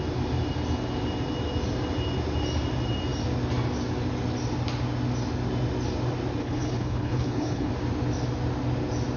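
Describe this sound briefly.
Diesel express train standing at the platform with its engines running at idle: a steady low hum that does not change.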